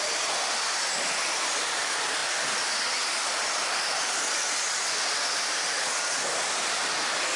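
Several electric 2WD RC buggies racing on an indoor dirt track: a steady hiss of motors and tyres with a high, wavering whine.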